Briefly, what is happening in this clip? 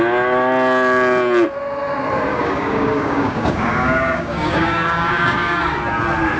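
Cattle mooing again and again, several overlapping calls that rise and fall in pitch.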